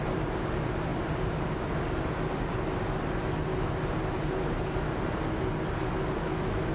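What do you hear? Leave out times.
Steady drone of the Stena Superfast VIII ferry's engines and deck machinery, with a constant hum, while the ship manoeuvres in to its berth. Wind rumbles on the microphone underneath.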